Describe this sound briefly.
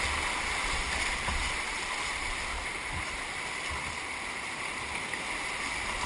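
Rushing rapids of a flood-swollen river around a whitewater kayak, with paddle strokes splashing in the water. There are a few sharp clicks.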